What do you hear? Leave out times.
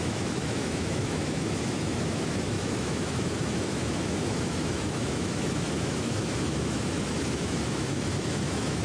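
Floodwater rushing across a road in a strong current: a loud, steady rush of water.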